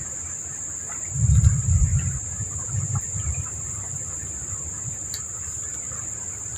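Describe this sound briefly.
Steady high-pitched drone of insects, one unbroken tone.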